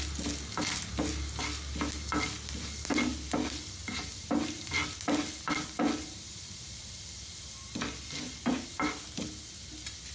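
Wooden spatula stirring urad dal in shallow hot oil in a non-stick pan, with short scraping strokes over the sizzle of the frying dal. The stirring pauses for about two seconds past the middle, leaving only the sizzle, then resumes briefly.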